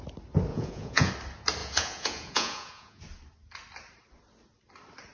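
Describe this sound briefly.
Footsteps on old wooden floorboards.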